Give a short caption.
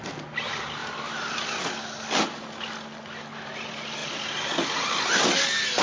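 Thunder Tiger ER4 G3 1/8-scale RC rally car driving on loose dirt: its motor whine rises and falls with the throttle over tyres scrabbling in the dirt, broken by many short sharp knocks from the car landing and bouncing over the bumps.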